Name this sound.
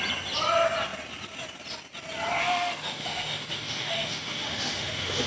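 rural ambience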